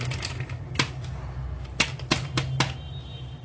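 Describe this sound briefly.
Irregular sharp clicks and taps from a small plastic packet of ready-made pickle masala being handled and squeezed out over a steel bowl, over a steady low hum.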